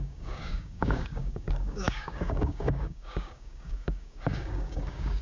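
A climber's heavy breathing under exertion in the thin air at about 6000 m, repeated short breaths in and out, mixed with sharp clicks and knocks from climbing hardware and hands on the granite, over a low rumble.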